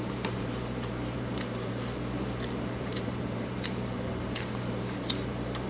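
A person chewing a piece of raw white oak acorn with the mouth closed: short crisp crunching clicks every half second to a second. A steady low hum runs underneath.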